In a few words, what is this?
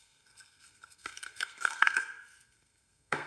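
plastic containers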